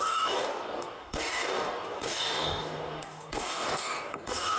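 Springfield XDS .45 ACP pistol fired six times, about one shot a second, each shot followed by the ring of a hit on AR-500 steel targets.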